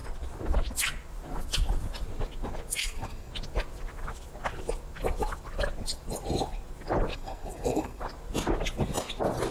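Close-miked mouth sounds of eating soft crepe cake: wet chewing with lip smacks and clicks, then sips and swallows of a drink from about five and a half seconds in.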